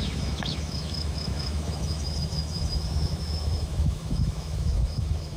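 Insects chirping in a high, steady, pulsing tone over a low rumble that grows in the second half, with a single sharp click a little under a second in.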